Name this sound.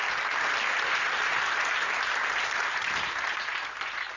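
audience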